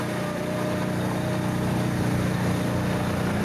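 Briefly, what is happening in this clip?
All-terrain vehicle engine running steadily.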